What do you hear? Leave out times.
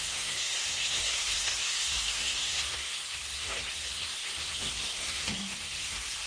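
Freshly added raw diced pork sizzling in hot oil in a non-stick wok, stirred with a spoon.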